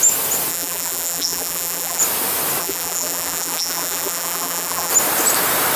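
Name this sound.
birds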